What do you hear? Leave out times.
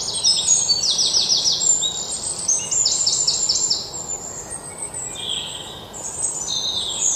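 Small birds chirping repeatedly in short high calls.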